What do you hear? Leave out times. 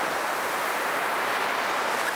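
Ocean surf breaking on a sandy beach, a steady wash of wave noise.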